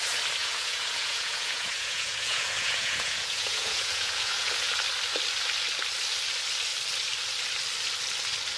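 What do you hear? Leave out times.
Pieces of bhetki (barramundi) frying in hot oil in a pan: a steady sizzle with an occasional small pop.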